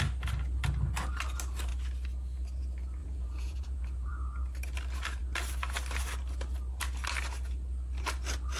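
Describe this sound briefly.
Hard plastic toy body being handled and turned over: irregular runs of clicks, taps and scrapes of plastic against plastic and fingers.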